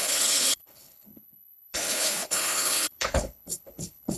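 DeWalt cordless drill running at low speed in two short spells, boring holes through HDPE plastic sheet. It is followed by a string of light knocks near the end.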